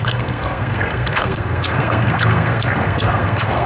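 Close-up chewing and mouth clicks of people eating chewy python meat and skin: irregular wet smacks and clicks. A steady low hum runs underneath.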